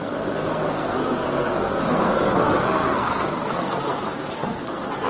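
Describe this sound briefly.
Cable car haulage machinery running: a steady mechanical hum and rumble of the hauling rope over its pulleys, growing louder as the car comes in to the station.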